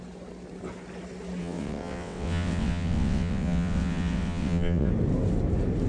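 Boat engine running with a steady low hum, growing clearly louder about two and a half seconds in.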